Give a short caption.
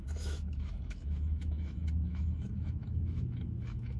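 Close-up biting and chewing of a veggie burger, with moist crackles, clicks and crunches, over a steady low rumble.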